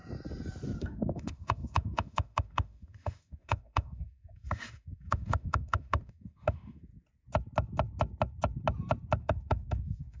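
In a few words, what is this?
rooster, knife chopping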